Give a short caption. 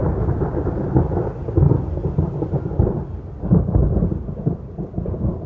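Rolling thunder: a deep rumble that swells in several heavy peals.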